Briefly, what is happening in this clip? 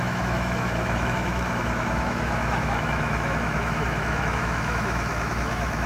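Engine of a Matbro Mastiff four-wheel-drive Fordson Major conversion tractor running steadily with a low, even pulse.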